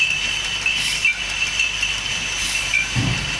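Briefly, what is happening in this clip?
661 EPV beer bottling microblock running: a steady high whine.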